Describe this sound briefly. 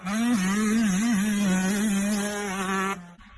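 Dirt bike engines from two clips.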